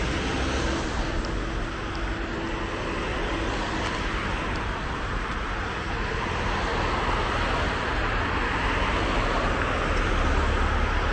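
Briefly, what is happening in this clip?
Motor traffic: a steady low rumble.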